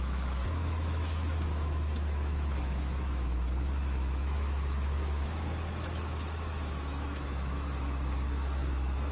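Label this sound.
diesel engine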